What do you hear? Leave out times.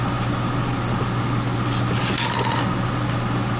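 Scissors cutting through a flattened, taped paper tube.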